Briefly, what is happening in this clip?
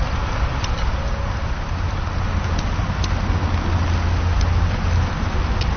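Steady noise with a low rumble and scattered sharp ticks, from a tin-can wood-gas stove burning wood pellets in light rain.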